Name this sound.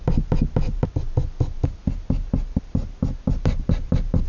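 pencil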